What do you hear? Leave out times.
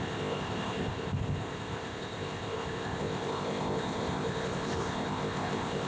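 Standing JR Freight EF64 electric locomotives humming steadily, their auxiliary machinery running while the train waits at a stop, with a constant mid-pitched whine over a low rumble.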